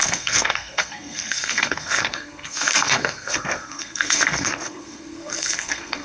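Handling noise close to the microphone: irregular clusters of light clicks and rustles as things are moved and handled by hand.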